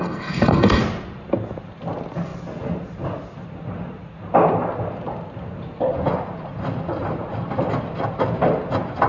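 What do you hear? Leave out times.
Miele Professional PW 6065 Vario washing machine in its last rinse.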